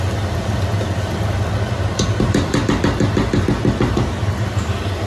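A cooking spoon rapping against a pot about a dozen times in quick succession, about six a second, starting about two seconds in and lasting about two seconds, over a steady low hum.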